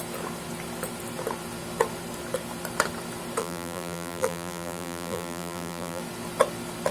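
Mastiff puppy chewing a raw tilapia: irregular sharp crunches and clicks of teeth on the fish, roughly once a second, over a steady low hum.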